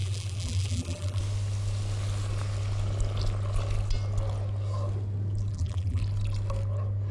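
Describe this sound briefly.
Onion, garlic and spices frying in oil in a pot, sizzling and hissing as hot water is poured in from a steel kettle to start a sauce.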